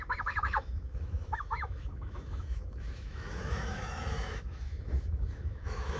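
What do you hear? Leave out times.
Domestic white geese giving four short bursts of quick, rapid-fire honks.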